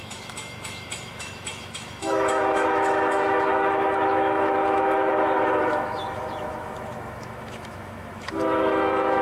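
A railroad crossing bell rings about three times a second. Then a CSX freight locomotive's multi-tone air horn sounds one long blast from about 2 seconds in to about 6 seconds, and starts a second long blast near the end, as the train approaches the grade crossing. A low locomotive rumble runs underneath.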